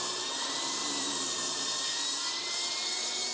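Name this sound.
table saw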